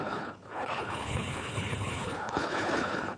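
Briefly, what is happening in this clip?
A rider's breathing picked up close by the helmet-mounted Sena 10C Evo camera's microphone.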